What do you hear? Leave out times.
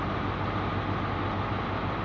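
Trains standing at the platform running at idle, among them an LNER HST Class 43 diesel power car, making a steady, even din.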